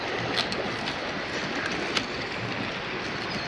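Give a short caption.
Small metallic clinks and ticks from galvanised tie wire being bent and twisted around a wooden stick, over a steady background rush.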